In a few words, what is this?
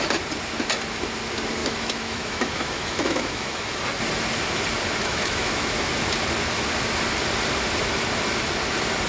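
background noise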